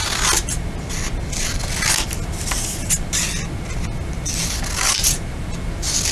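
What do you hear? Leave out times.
Scissors snipping through paper in short cuts at irregular intervals, with paper rustling as the strip of word cards is handled between cuts.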